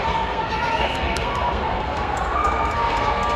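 Crowd of spectators talking and calling out at once, a steady mass of voices echoing in a large indoor sports hall.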